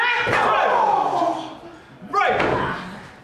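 Loud shouting voices in a wrestling match, broken by two heavy slams in the ring, one just under half a second in and one about two seconds in.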